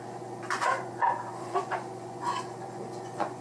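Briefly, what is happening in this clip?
Spoon, cans and dishes clinking and scraping on a kitchen counter as canned cat food is dished out.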